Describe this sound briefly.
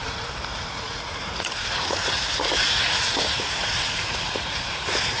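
Fresh greens sizzling in a hot frying pan over an open wood fire while a wooden stick stirs them.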